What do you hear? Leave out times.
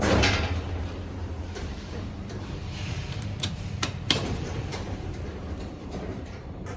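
Mitsubishi Electric lift car doors sliding.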